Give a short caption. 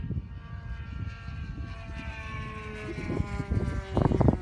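Super Tigre G90 two-stroke glow engine on a tuned pipe, powering an RC aerobatic plane in flight.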